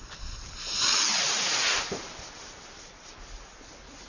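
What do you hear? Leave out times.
Pyroland Ignis firework rocket launching.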